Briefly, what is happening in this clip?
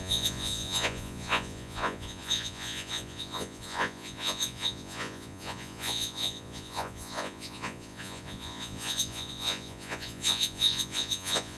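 Dog eating from a bowl: faint, irregular crunching and chewing with many small sharp clicks.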